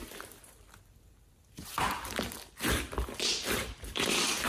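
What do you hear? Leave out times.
Large lump of glossy slime being squeezed, kneaded and pressed by hand, giving sticky squishing and popping with many small clicks in uneven bursts.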